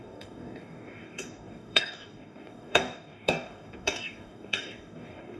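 A metal fork clinking and scraping against a ceramic plate while food is picked up, with about five sharp clinks in the second half.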